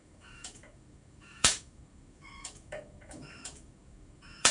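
Two sharp snaps about three seconds apart: high-voltage pulses from a Nemtek Wizord 4 electric fence energizer sparking across from the output to the return wire, a sign the energizer is giving output. Fainter ticks come about once a second between them.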